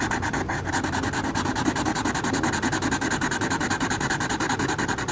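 Sharpie marker tip scratching over drawing paper in quick back-and-forth colouring strokes, filling in an area with colour. The scratching stops shortly before the end.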